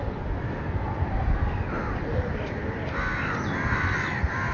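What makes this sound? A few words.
bird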